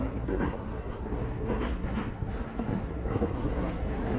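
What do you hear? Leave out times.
Sotetsu commuter train running at about 55–60 km/h, heard from inside the carriage.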